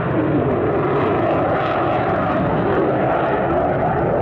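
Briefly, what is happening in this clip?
Jet engine noise of a Saab JAS 39 Gripen fighter in display flight, a loud continuous roar.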